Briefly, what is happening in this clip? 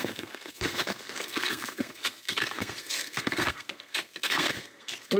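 Footsteps crunching through deep snow on a steep climb: an irregular, continuous run of short crunches.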